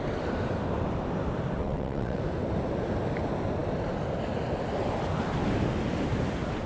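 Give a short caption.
Steady wash of ocean surf on a sandy beach, mixed with wind on the microphone.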